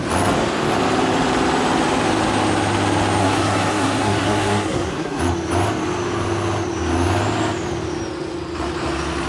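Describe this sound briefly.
John Deere tractor's six-cylinder diesel engine working hard, pulling sugar beet trailers through deep mud, its note rising and falling with the load. A thin high whine rides over the engine throughout.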